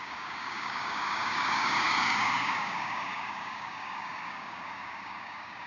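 A road vehicle driving past, its tyre and engine noise swelling to a peak about two seconds in and then fading away.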